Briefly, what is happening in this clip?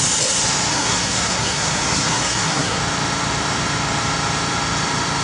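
Tormach 1100MX CNC mill's automatic tool changer being tested: several short hissing bursts of compressed air as the pneumatic tool changer cycles, over a steady machine running noise.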